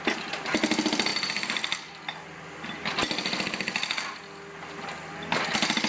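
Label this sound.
hydraulic breaker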